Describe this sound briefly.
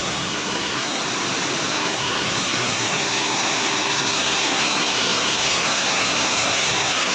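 Rainwater runoff in flood, rushing and churning over rocks and spilling down a waterfall.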